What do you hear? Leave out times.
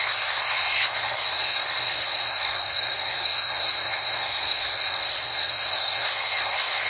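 Sawmill band saw running and ripping a timber plank fed by hand: a steady, loud, high whine with the hiss of the cut.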